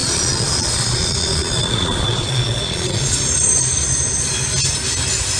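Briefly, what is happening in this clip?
CSX freight train's open-top hopper cars rolling past on a curve, the wheels squealing over a steady low rumble, with a few sharp clicks from wheels crossing rail joints.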